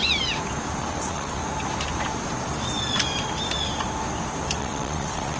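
A small bird chirps a quick run of notes near the start and gives a short whistled call about two and a half seconds in, over steady outdoor background noise, with a few light clicks of plastic parts being handled.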